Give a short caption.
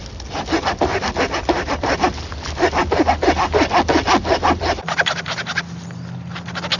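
Cheap folding hand saw cutting through a dead fallen branch, with steady back-and-forth strokes rasping in the wood.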